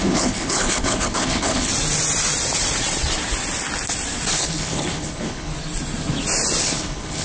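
Scratchy rubbing and scuffing noises, irregular, with a quick run of small clicks about half a second in.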